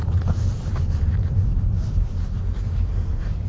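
Steady low rumble of a car being driven, heard from inside the cabin, with a few faint ticks over it.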